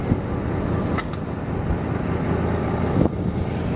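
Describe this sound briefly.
Steady V8 idle from two parked Lincolns.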